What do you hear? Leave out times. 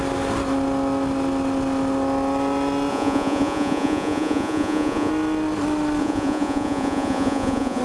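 BMW K 1600 GT's inline six-cylinder engine running under way at fairly steady revs, its pitch rising and falling gently, heard from a microphone under the seat.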